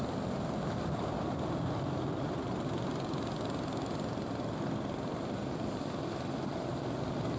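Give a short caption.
Diesel engines of large wooden fishing boats running steadily under way, mixed with the wash of rough sea at their bows.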